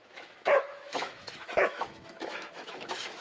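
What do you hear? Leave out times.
A dog barking repeatedly.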